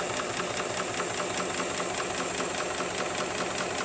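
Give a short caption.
HIGHTEX 7273CNC automatic industrial pattern sewing machine stitching webbing for a sling. It starts suddenly and runs as a fast, even needle clatter with a steady high whine.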